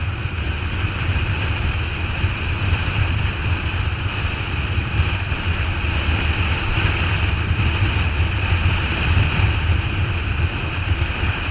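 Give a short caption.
Steady wind rush over the microphone of a motorcycle cruising at freeway speed, over the constant low drone of its engine and road noise.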